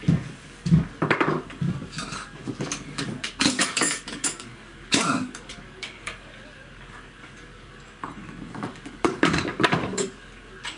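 Metal clinks and clatter of a socket wrench on a bolt being screwed into the end of a walk-behind tractor's power take-off shaft. The clinks come in irregular bursts, with a quieter pause in the middle.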